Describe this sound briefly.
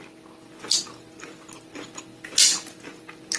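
A person chewing a bite of pecan log roll, divinity candy coated in toasted pecans: a few scattered crunches.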